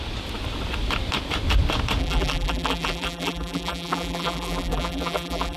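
Small plastic nut being turned by hand onto a plastic bolt through a compost tumbler panel: a quick run of small clicks, about eight a second, for a couple of seconds, then sparser clicks as the fingers keep working it.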